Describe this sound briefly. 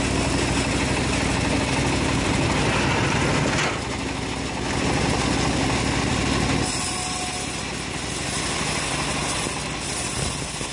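A homemade bandsaw mill runs with its blade ripping lengthwise through a log of hard jowar (johar) wood.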